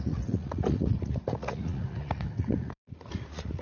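Irregular light knocks, taps and rubbing from hands working clear double-sided tape and a flexible solar panel on a car's roof, with a brief drop to silence about three seconds in.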